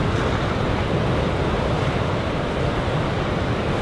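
Steady wind noise on the microphone over the constant wash of surf breaking on an offshore reef.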